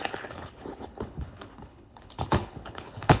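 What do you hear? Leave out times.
Packing tape being picked at with fingernails and peeled off a cardboard shipping box: irregular scratches and short ripping sounds.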